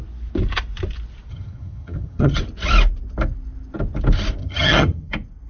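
Cordless drill driving screws into a small poplar hardwood block behind a seat bracket, in several short bursts with clicks and rubbing between them.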